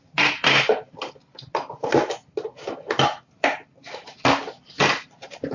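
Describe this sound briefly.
Hands unwrapping and opening a sealed hockey card box: a run of short, irregular rustles, crinkles and light knocks as wrapping is torn off and the cardboard box and its inner case are handled.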